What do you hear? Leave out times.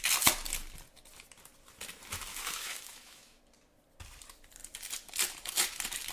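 Foil trading-card pack wrappers being torn open and crinkled by hand, in repeated crackly bursts with a couple of brief lulls.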